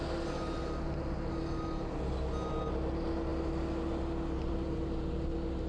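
Distant heavy construction machinery running steadily, with a backup alarm beeping faintly at intervals during the first few seconds.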